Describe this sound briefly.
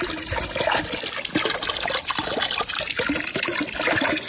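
Garden hose pouring into a plastic kiddie pool while a dog wades and splashes in the water, snapping at the stream.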